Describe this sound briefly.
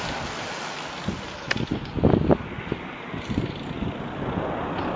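Steady rushing wind on the microphone with road noise, recorded while moving alongside a bunch of racing cyclists.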